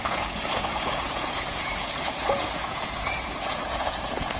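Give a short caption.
A pair of bullocks pulling a plough through a flooded, muddy field: steady sloshing and churning of water and mud, with a few short, faint calls scattered through it.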